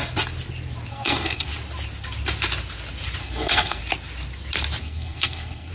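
Hand hoe chopping into and dragging damp soil to cover a fertilizer trench: about eight sharp strikes at an uneven pace, the loudest about half a second in.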